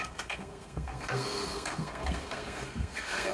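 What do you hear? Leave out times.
Hands working the thin sheet-metal housing of an exhaust fan loose: irregular clicks, scrapes and light rattles of metal.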